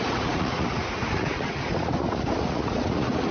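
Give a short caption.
Storm surf breaking and washing over a pebble beach, rising and falling as each wave comes in, with wind noise on the microphone.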